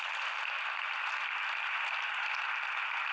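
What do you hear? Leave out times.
Audience applauding.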